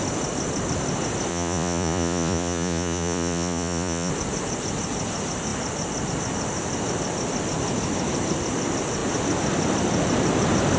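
Crickets chirping in a steady, rapidly pulsing trill over the wash of ocean waves, with a higher-pitched insect trill coming in four short bursts; the surf swells near the end.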